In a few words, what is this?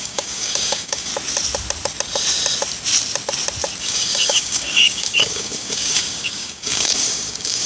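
radio button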